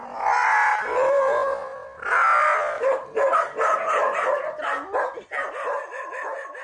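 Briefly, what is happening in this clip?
Dogs barking in quick runs, mixed with longer wavering cries.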